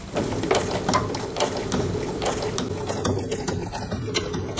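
Sewing machine running steadily, stitching single-fold bias tape onto denim, starting about a third of a second in, with a run of regular light clicks from the mechanism.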